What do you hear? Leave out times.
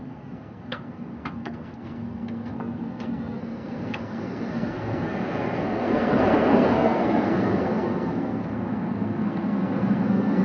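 Passing road traffic.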